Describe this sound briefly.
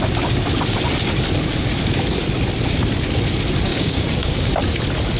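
Beef cubes and marrow bones sizzling in oil in a nonstick frying pan, with a few light taps of the silicone spatula against the pan.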